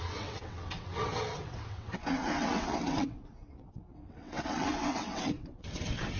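Sharp blades shaving wood: a carving knife and chisels cutting curled shavings from wooden blocks, a run of rough scraping strokes of about a second each with short pauses between.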